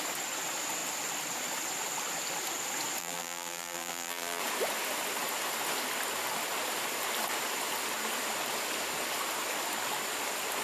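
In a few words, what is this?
stream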